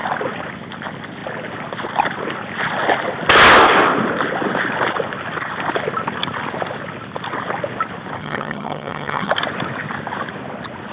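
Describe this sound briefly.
Steady sloshing and splashing of footsteps wading through shallow, grassy marsh water.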